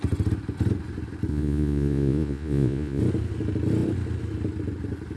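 Yamaha Jupiter MX New's single-cylinder four-stroke engine, with a PE28 carburettor breathing through the stock airbox and a racing exhaust, revved from idle: a few short throttle blips, then the throttle held open for about two and a half seconds before it drops back to idle.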